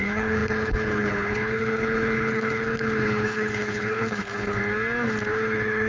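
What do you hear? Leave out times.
Snowmobile engine revving hard in deep powder.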